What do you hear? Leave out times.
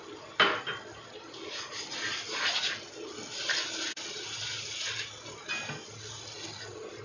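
Plastic spatula stirring and scraping ground spice paste frying in oil and butter in a non-stick wok.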